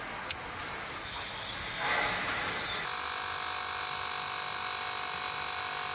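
A few clicks and handling noises, then about halfway through a Fanttik X8 Apex portable tire inflator's electric compressor starts running with a steady, even hum while pumping up a tire.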